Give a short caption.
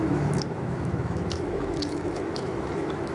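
Fingers mixing rice with curry on a steel plate and a person chewing, making many small sharp wet clicks over a steady low hum.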